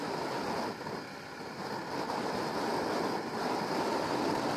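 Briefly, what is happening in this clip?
Suzuki DR650 single-cylinder motorcycle engine running at steady road speed, mixed with wind and road noise.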